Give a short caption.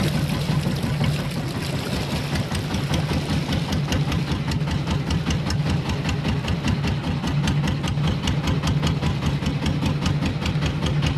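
Fishing boat's engine running steadily with a fast, even beat.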